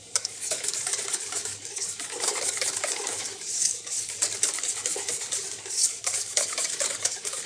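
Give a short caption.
Wire whisk whipping hollandaise sauce in a stainless steel bowl, with quick clicks and scraping of the wires against the metal.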